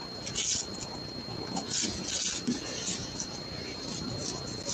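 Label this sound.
crochet hook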